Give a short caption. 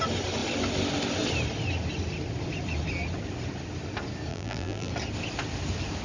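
Caged chickens giving a few faint short chirps, over a steady low rumble of background noise.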